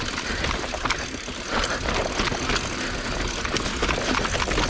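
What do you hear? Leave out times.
Mountain bike riding a dirt trail at speed: wind rushing over the microphone and knobby tyres rolling over the dirt, with a steady low hum and many small rattles and knocks from the bike over the rough ground.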